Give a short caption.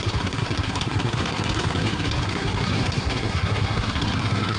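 ATV engine running steadily at low revs as the quad wades through deep flood water, with water sloshing and splashing around it.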